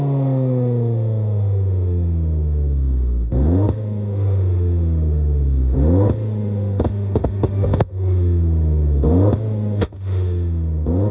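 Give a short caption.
Hyundai Genesis Coupe 2.0T turbocharged four-cylinder heard through a CNT V3 cat-back exhaust.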